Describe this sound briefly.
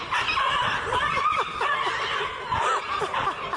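A person laughing in short bursts over background noise.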